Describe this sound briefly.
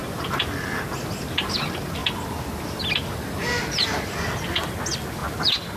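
Small birds at a seed feeder chirping, mostly house sparrows, with short scattered chirps throughout.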